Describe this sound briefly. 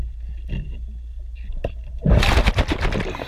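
Heard underwater: a scatter of sharp clicks and knocks from a wrench working on a boat's propeller nut.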